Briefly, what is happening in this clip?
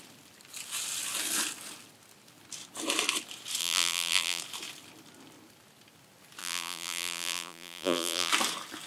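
Bubble-wrap and plastic packaging crinkling as hands unwrap a box, in several separate bouts of rustling with quiet pauses between.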